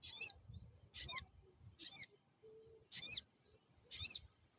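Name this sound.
sunbird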